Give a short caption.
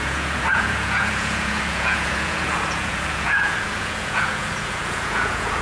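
A dog barking in the distance, about seven short barks at irregular intervals, over a low steady hum.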